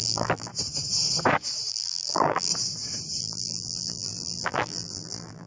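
Cicadas buzzing in a dense, steady, high chorus. A few sharp clicks and knocks stand out over it, the loudest about a second in and again a second later.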